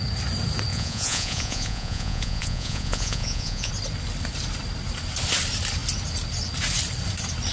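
Scattered soft rustles and light clicks over a low steady rumble, with a faint steady high-pitched tone.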